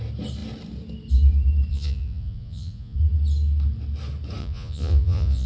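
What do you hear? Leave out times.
Pen tracing around a ring on cardboard, a series of short scratchy strokes. Dull low rumbling bumps come and go several times, from the hands pressing on the table.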